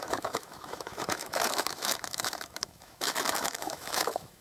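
Packaging crinkling and tearing as it is handled and opened by hand, in bursts, with two longer spells about one and a half seconds in and just past three seconds in.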